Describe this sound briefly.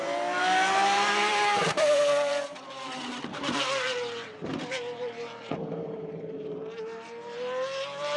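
Pagani Zonda R's V12 racing engine driven hard on a track.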